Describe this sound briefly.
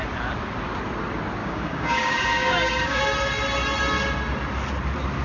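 Steady low hum and background noise of a workshop.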